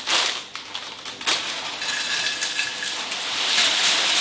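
A plastic bag of Lay's potato chips crinkling as it is torn open, then chips pouring out onto a plate in a steady rustling hiss that grows louder toward the end.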